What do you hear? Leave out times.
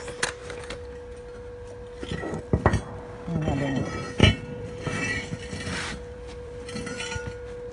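Electric arc welding on steel channel: a few short arc strikes.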